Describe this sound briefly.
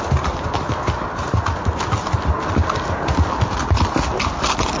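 A ridden horse's hooves striking a gravel road in a steady run of clip-clop beats.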